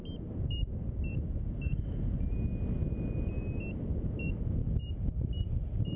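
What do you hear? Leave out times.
Wind rushing over the microphone in flight under a paraglider.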